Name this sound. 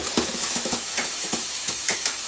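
sizzling pot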